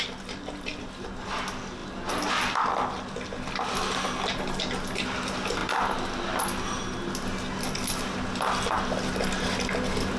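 A pit bull lapping milk from a plastic bowl, its spiked metal collar clinking and jangling against the bowl in irregular clicks. A steady low hum runs underneath.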